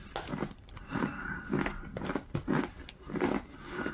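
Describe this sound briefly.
A person chewing a hard salted pretzel.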